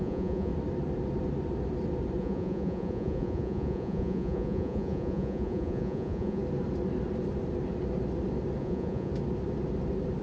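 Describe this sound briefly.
Airbus A321neo cabin noise heard inside by the wing: the steady drone of the jet engines and rushing air, deep and unbroken, with a faint steady whine on top.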